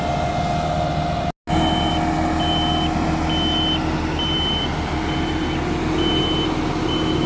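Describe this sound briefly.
Diesel engine of a BOMAG BW 211D-40 single-drum roller running steadily as it works over loose soil. A reversing alarm sounds in runs of even beeps.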